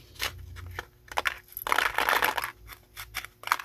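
Small kraft paper envelope rustling and crinkling as it is handled, in irregular bursts with small clicks, loudest about two seconds in.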